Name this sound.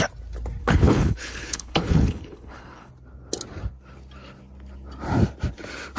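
breathing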